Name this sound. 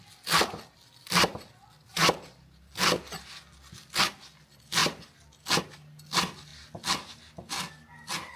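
knife chopping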